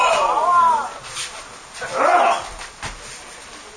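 Two wordless vocal cries: the first lasts about a second at the start, the second is shorter and comes about two seconds in.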